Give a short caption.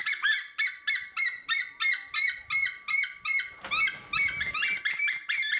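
White-tailed eagle calling.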